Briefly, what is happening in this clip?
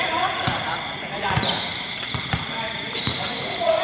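A basketball bouncing on a hard court, with repeated short thuds, under the voices of players calling to one another.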